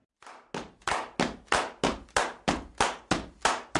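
Rhythmic clapping: a steady run of about thirteen claps, roughly three a second, starting about half a second in.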